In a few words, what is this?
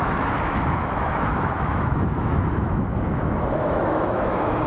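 road traffic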